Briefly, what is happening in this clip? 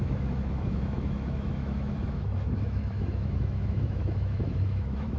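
Auto-rickshaw's small single-cylinder engine running steadily under way, heard from inside the cab.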